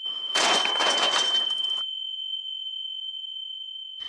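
A steady single-pitched high ringing tone used as a dramatic shock effect in the soundtrack, swelling and then fading out. Under it, a burst of noise runs from just after the start to about two seconds in.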